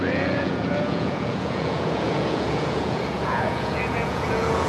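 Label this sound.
car traffic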